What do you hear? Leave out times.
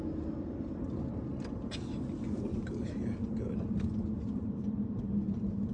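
Car cabin noise while driving: a steady low engine and road drone, heard inside the car.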